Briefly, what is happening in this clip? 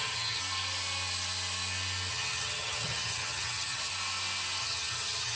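DeWalt FlexVolt 60V cordless circular saw cutting across pine subfloor boards.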